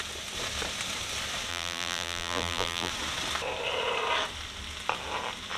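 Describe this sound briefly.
A knife cutting a block of tofu on a cutting board, a quick run of sharp strikes.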